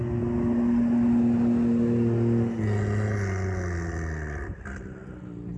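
A car's engine running hard as it drives off. Its note holds steady, drops suddenly about halfway through, then slides lower as it gets quieter.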